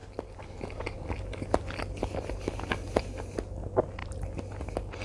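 A person chewing a bite of sauced fried chicken close to a clip-on microphone, with irregular crunching and wet mouth clicks.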